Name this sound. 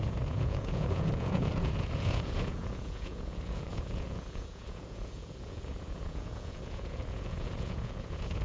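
breathing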